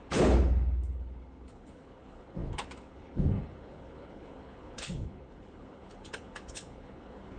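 A single rifle shot from an AR-style rifle about half a second in, loud and booming with a reverberant tail, followed by several much fainter clicks and knocks.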